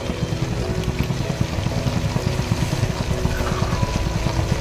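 Mutton and its juices sizzling and bubbling in a pressure cooker on the flame: a steady, dense crackle.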